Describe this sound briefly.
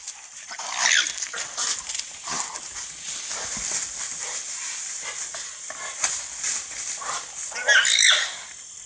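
Male alpacas screaming while they fight: a series of shrill, wavering cries.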